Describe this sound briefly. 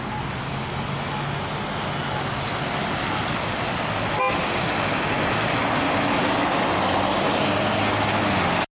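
Road traffic: cars driving past and idling, a steady hum of engines and tyres.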